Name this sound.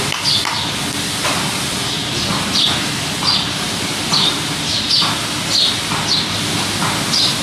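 bird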